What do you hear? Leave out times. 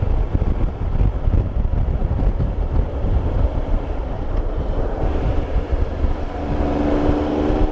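Triumph Tiger Explorer 1200's three-cylinder engine under way, heard over heavy, steady wind and road rumble on the microphone.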